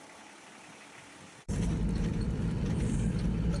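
A faint outdoor hush, cut off abruptly about two seconds in by loud, steady engine and road noise heard from inside the cab of a Toyota LandCruiser 60 Series driving along a gravel track.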